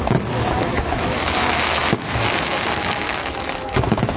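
Aerial firework shells bursting with sharp bangs, one at a time early on and then a quick cluster of three near the end, with a dense crackling hiss in the middle.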